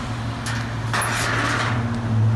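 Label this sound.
vehicle engine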